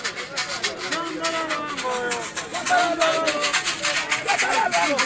also Muka-Moonga is a regular at the pitch... you'll hear the sounds of the rattles from afar... when i pass she engages me in a dance... to the amusement of all around...
(muka-moonga is well known in the community, i enjoyed her dropping in at a number of our live broadcasts at Zongwe FM studio; she holds a lot of knowledge about Tonga culture, about the uses of local plants etc.)
Southern Province, Zambia, July 2018